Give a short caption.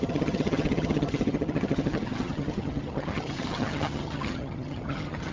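Small boat engine on a wooden outrigger canoe running under way with a fast, even pulse.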